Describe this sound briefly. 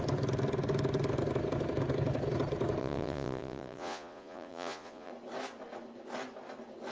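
Ducati MotoGP racing motorcycle's V4 engine running loudly and steadily on its stand.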